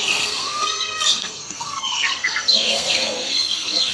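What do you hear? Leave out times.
Small birds chirping over and over in short, high calls, fairly faint.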